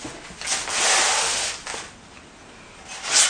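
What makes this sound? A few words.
polystyrene packaging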